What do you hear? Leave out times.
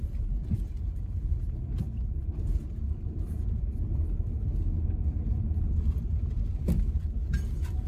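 Car driving slowly on a rough, partly snow-covered dirt road, heard from inside the cabin: a steady low rumble of engine and tyre noise.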